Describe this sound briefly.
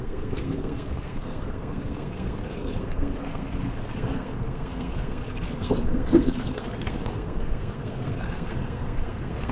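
Bicycle rolling over a wooden plank boardwalk.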